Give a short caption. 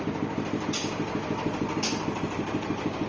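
Sawmill engine running at a steady idle, with an even pulsing note.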